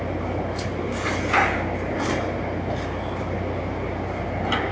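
Tile pieces being picked up and handled at a workbench: a few light knocks and clatters, the loudest about one and a half seconds in, over a steady low hum.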